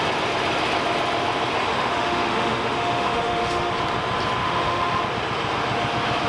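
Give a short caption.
Loud, steady din of running engine-room machinery.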